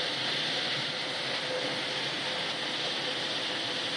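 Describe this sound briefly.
Steady running noise of a steamed-sorghum processing line, with steamed sorghum pouring out onto a conveyor.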